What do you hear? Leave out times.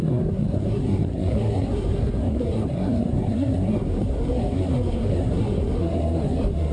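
Steady wind rush on the microphone at road speed, with the even drone of the BMW R1200R's flat-twin boxer engine cruising underneath.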